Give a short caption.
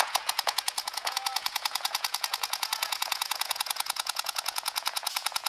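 Paintball markers firing a rapid, even stream of shots.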